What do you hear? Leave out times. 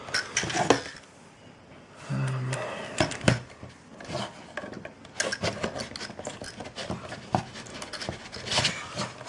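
Metal tools, a kitchen knife blade and small screwdrivers, clicking, knocking and scraping against the hard plastic case of an external hard drive as they are pried into its seam.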